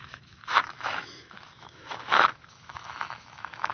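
A man coughing a few short times, the coughs brought on by cold air.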